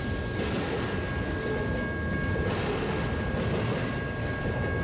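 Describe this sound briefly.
Freight train's autorack cars rolling past: a steady rumble and clatter of steel wheels on rail.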